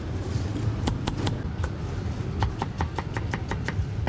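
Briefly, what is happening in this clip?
Cleaver chopping roast pork on a thick round wooden chopping block.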